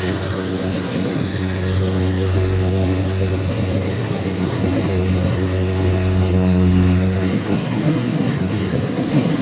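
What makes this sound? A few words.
harvester engine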